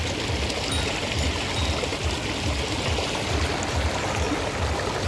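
Steady rushing of a stream, with soft low thumps recurring about two to three times a second underneath.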